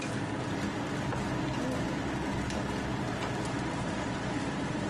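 Yangzhou fried rice sizzling with a steady crackling hiss in the pan as it is stir-fried with a wooden spatula, with a few light scrapes and knocks of the spatula against the pan.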